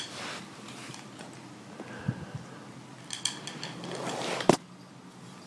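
Kitten eating from a food bowl: scattered small clicks and crunches, with a quick cluster of clicks about three seconds in. One sharp knock near four and a half seconds in is the loudest sound.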